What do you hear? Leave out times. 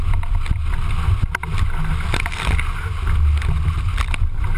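Windsurf board planing at speed: steady rush of water and hissing spray, with many short slaps of chop and spray against the board and camera. Heavy wind buffeting rumbles on the microphone throughout.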